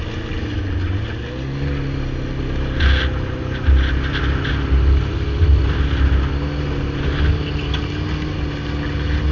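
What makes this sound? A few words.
snowmobile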